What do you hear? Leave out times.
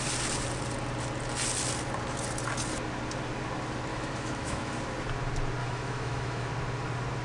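Steady low machine hum with irregular crinkling and scraping as plastic-gloved hands handle waffles on a wire rack.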